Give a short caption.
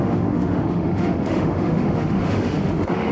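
City bus driving along, heard from inside the cabin: a steady low engine hum, with a few sharp clicks and knocks from the bus's fittings.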